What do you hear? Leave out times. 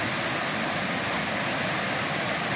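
Small waterfall cascading over rocks: a steady, even rush of white water.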